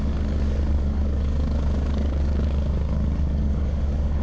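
Helicopter with its main rotor and engines running at speed as it touches down on a helipad: a loud, steady, low drone with a hiss of rotor wash over it.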